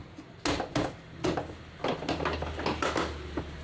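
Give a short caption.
Plastic parts of a shop dust extractor being handled, fitted and pressed into place: irregular knocks, clicks and rubbing.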